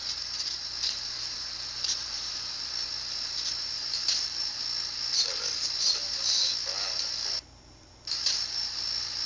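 EVP recording being played back through a small recorder speaker: a steady hiss with scattered clicks and a few faint, indistinct murmurs. The hiss cuts out for under a second about seven and a half seconds in.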